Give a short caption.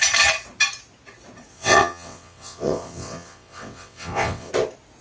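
Irregular metal clinks and clanks as the rear-end cover is fitted back onto a Cub Cadet 71 tractor's transmission housing. There are several short knocks.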